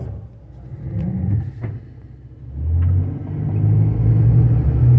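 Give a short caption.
Ford F-450 truck engine heard from inside the cab while driving.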